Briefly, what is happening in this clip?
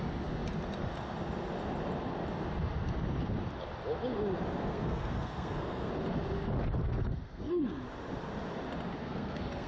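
Wind rushing over an onboard camera microphone as the slingshot ride capsule swings high in the air, coming in uneven gusts with several stronger swells.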